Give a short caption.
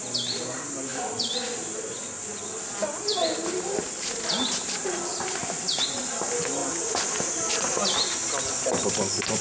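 Insects buzzing steadily at a high pitch.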